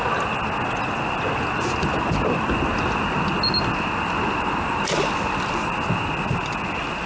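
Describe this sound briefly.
Steady night-time background on a bowfishing boat.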